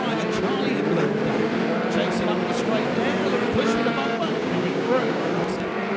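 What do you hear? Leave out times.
Engines of several BriSCA stock cars racing together. Their overlapping engine notes rise and fall as the cars drive through the bend.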